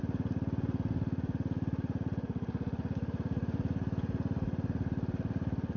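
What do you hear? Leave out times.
Motorcycle engine running steadily while riding along.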